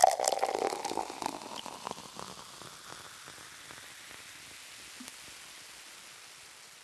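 A drink poured into a glass, starting with a few sharp clinks and splashes, then fizzing that slowly dies away.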